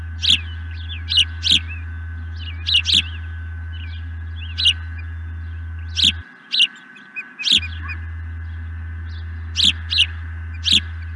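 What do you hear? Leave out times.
Osprey calling.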